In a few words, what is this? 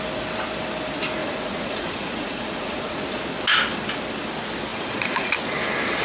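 fire alarm strobe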